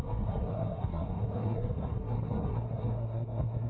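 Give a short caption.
Engine of the camera vehicle running at a steady cruise of about 35 mph: a steady low hum whose pitch shifts slightly a few times, over an even rush of road and wind noise.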